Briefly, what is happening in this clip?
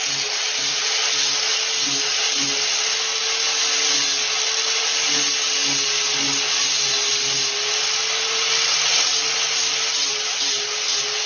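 Angle grinder with a sanding disc grinding down a fiberglass repair on a golf cart's front panel: a steady motor whine under a rasping hiss.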